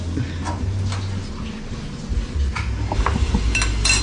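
Cooking utensils tapping and clicking against cookware, with a quick run of sharp, ringing clinks near the end, over a steady low hum.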